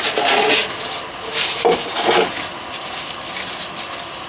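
Handling noise, then a hard object set down with a sharp clatter about one and a half seconds in and a smaller rattle just after.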